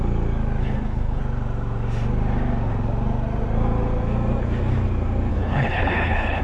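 Motorcycle engine running steadily at low speed, a continuous low drone. A brief higher-pitched sound joins in about six seconds in.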